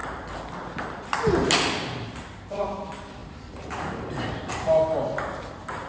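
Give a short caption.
Table tennis rallies: the celluloid-type ball clicking back and forth off bats and table, with several louder knocks spread through.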